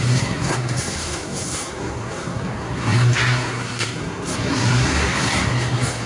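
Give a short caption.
Handheld circular saw cutting through a WPC (wood-plastic composite) door board.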